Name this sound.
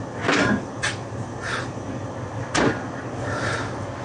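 barbell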